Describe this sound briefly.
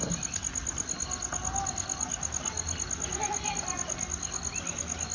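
Crickets chirping in a steady, fast-pulsing high trill.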